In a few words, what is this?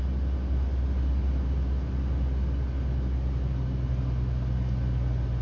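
truck engine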